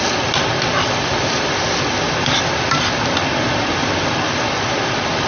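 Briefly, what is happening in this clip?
Steady sizzle of beef frying in a skillet, with occasional sharp clicks of metal tongs against the pan.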